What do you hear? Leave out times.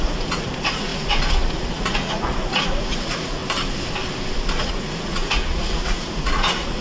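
Rice and vegetables sizzling on a hibachi steel flat-top griddle while metal spatulas scrape, chop and tap against the hot plate, giving many sharp clicks over a steady frying hiss.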